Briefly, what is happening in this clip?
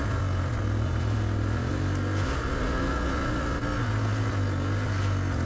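Suzuki DR650's single-cylinder four-stroke engine running while the bike is ridden, its sound shifting in strength and breaking off abruptly a few times.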